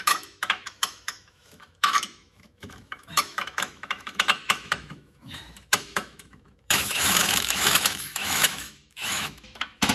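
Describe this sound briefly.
Metal suspension parts and hand tools being worked under the car: scattered clicks, clanks and knocks as the rear lower arm is jacked and lined up for its bolts.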